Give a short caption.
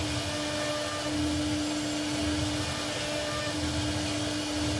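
CNC router spindle running as its bit carves a relief pattern into a wooden panel.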